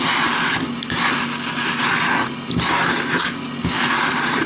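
Metal ice cream scoop scraping across hard-frozen banana ice cream in a plastic tub, in several rasping strokes, with a sharp click about three and a half seconds in.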